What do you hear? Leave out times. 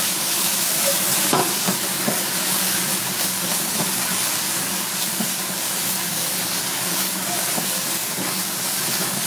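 Shrimp, mushrooms, onion and carrot sizzling steadily in a hot wok as a wooden spatula stirs and tosses them, with scattered clicks and knocks of the spatula against the pan.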